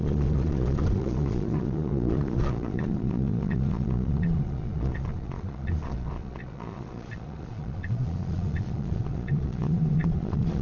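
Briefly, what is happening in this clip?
Tyre and road noise of a Tesla Model 3 Performance heard inside its cabin, a steady low rumble, with no engine note since the car is electric.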